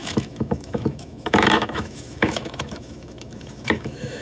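Hard plastic capture-gear pieces clicking and knocking against a plastic Stegosaurus toy figure as they are pushed and fitted onto it, with one louder, brief rattle about one and a half seconds in.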